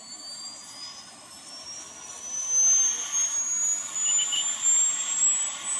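Helicopter's turbine engine spooling up on the ground, its high whine rising steadily in pitch as the main rotor turns. The rush of engine and rotor noise grows louder, jumping up about two and a half seconds in.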